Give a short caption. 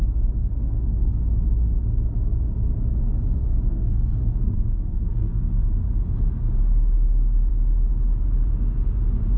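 Car interior noise while driving: a steady low rumble of engine and tyres on the road.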